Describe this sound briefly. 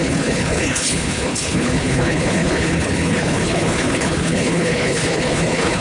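BNSF diesel freight locomotives passing with a loud, continuous rumble.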